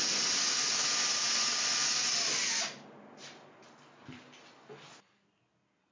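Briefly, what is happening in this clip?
DeWalt cordless drill with a countersink bit running steadily as it bores deep countersunk screw holes in plywood, its motor giving a steady whine.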